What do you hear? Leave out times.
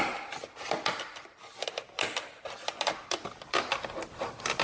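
Plastic interior trim cover of a BMW E90 being pried and handled with a trim tool: irregular sharp clicks and knocks, with scraping and rubbing in between, as the cover and its clips are worked loose and fitted.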